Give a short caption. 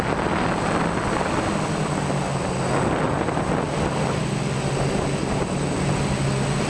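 DJI F550 hexacopter's six electric motors and propellers droning while it hovers, heard from the onboard camera; the hum wavers in pitch as the motors keep adjusting against the wind. Wind rushes over the microphone, and a thin high whine holds steady.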